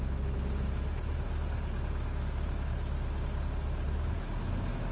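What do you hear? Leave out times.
Diesel excavator engine running steadily while the boom is worked on hydraulics.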